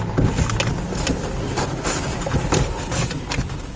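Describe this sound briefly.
Soft rustling and scattered small clicks of a radar detector's power wire and plastic headliner trim being handled as the wire is tucked in.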